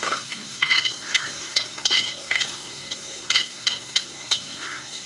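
Spiced eggplants frying in hot oil in a pan over a wood fire: a steady sizzle broken by irregular sharp crackles.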